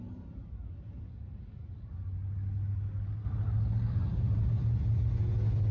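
Engines of cars driving away from a car show, a low steady exhaust note that grows louder from about three and a half seconds in as another car comes past.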